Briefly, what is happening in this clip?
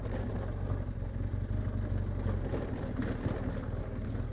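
Motorcycle engine running steadily at low speed along a gravel dirt road, with scattered small knocks from the bike jolting over the stones.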